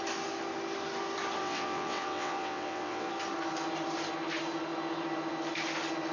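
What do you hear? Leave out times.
Xerox Phaser 6250 colour laser printer running a print job.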